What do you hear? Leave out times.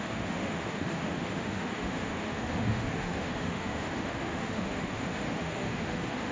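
Small waterfall pouring over rocks and splashing into a shallow pool: a steady rush of water.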